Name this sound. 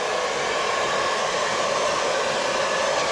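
hair dryer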